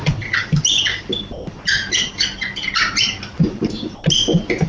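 Marker squeaking on a whiteboard as words are written: a quick, irregular run of short, high squeaks with a few light taps of the tip.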